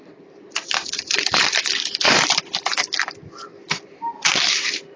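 Crinkling and tearing of a trading-card pack's foil wrapper as it is opened: a quick run of crackly rustles over the first few seconds, then one more near the end.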